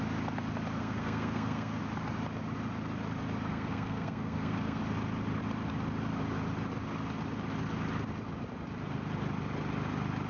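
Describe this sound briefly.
Diesel locomotive of a miniature railway hauling a passenger train, its engine running steadily under way.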